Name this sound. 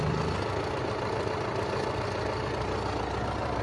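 tractor engine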